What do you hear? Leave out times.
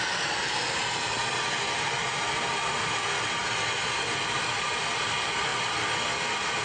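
Handheld gas torch burning with a steady hiss, its flame heating a soldered pipe joint.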